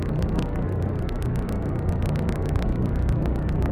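Steady rain falling, with many small drop clicks over a low rumble.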